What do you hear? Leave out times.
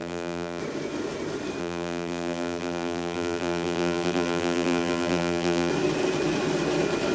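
Osojimix OM6 kitchen robot's motor and blade running, blending a batch of homemade Nutella (hazelnut-chocolate paste) to make it smoother.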